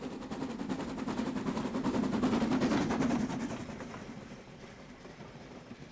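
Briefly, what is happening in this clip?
Harz narrow-gauge 2-10-2 tank steam locomotive working hard uphill with a train, its rapid exhaust beats growing louder as it approaches.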